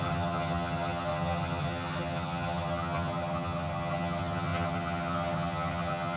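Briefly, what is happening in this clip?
Small crawler bulldozer's diesel engine running steadily under load as it pushes over trees, with a high whine above the engine drone that wavers up and down in pitch.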